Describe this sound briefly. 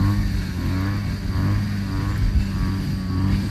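An engine running steadily with a low, even hum, its pitch wavering slightly.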